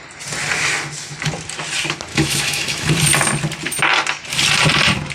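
Woven bamboo basket rustling and scraping on a wooden table as it is handled and tipped over, with lychees, twigs and leaves spilling out and knocking on the wood. The loudest rustling and clatter comes about four to five seconds in.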